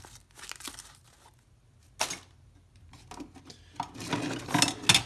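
Plastic packaging being handled: scattered crinkling and rustling, a sharp crackle about one and a half seconds in, and a louder run of crinkling from about three and a half seconds in.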